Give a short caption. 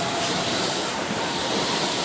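Keihan 9000-series electric train running on the rails past and away.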